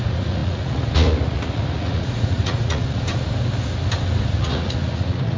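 Steady whir and low hum of a kitchen extractor fan, with a sharp knock about one and a half seconds in and a scatter of light clicks and taps from utensils at work.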